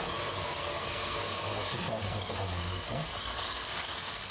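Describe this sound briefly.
Food sizzling and frying in a steel pot, with a metal ladle stirring and scraping against the pot's sides.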